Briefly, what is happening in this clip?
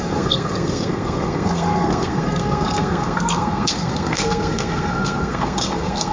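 Close-up eating sounds: chewing and wet mouth smacks, with fingers squishing puffed rice and chicken-feet curry together on a metal plate. There are scattered sharp clicks.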